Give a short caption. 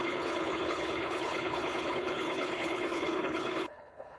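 Drill press at its lowest speed driving a 19 mm twist drill, ground normally for steel, into the 3 mm wall of a square steel tube.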